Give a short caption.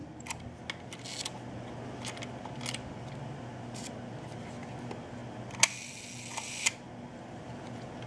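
Mechanical clicks from a 1959 Meopta Optineta 35mm camera's leaf shutter and controls being cocked and fired over and over. Two exposures last longer.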